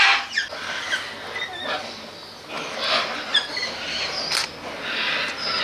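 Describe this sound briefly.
Parrots squawking and chattering.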